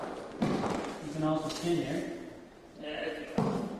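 A person's short vocal sound, not words, about one and a half seconds in, then a sharp thud about three and a half seconds in as a body lands on the training mat during an aikido throw.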